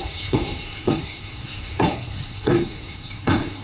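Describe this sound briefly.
Sliced onions frying in oil in a steel pot, sizzling, while a utensil stirs them and clinks sharply and irregularly against the pot.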